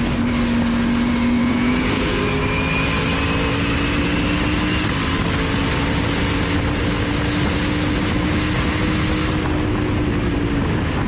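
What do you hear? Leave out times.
Corvette race car's V8 at full throttle, heard from inside the cabin.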